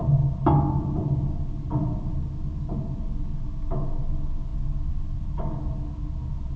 Vasaknos, Lithuania, metallic stage
some kind of summer concert state on a water. geophone on the construction
Utenos apskritis, Lietuva, 7 November 2020, 16:15